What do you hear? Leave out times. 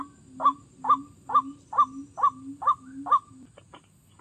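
White-breasted waterhen calling.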